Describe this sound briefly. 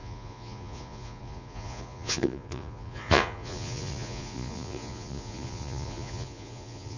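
Scattered knocks and bumps from handling and setting things up.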